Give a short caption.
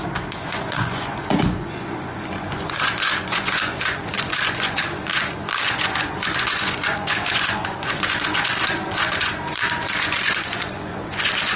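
A 3x3 speedcube being turned by hand: quick runs of plastic clicking as the layers snap round, in two long bursts with a pause between.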